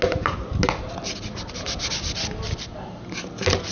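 Spoon scraping and knocking against a small pot while stirring slime that is thickening as it activates. There are a few sharp clicks near the start, scraping in the middle, and another knock near the end.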